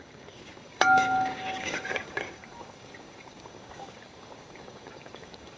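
Battered bajjis deep-frying in hot oil, a steady fine sizzle. About a second in, a metal clang rings out for about a second, a steel skimmer knocking against the aluminium frying pot.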